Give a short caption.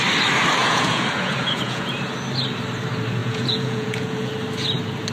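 Parking-lot noise.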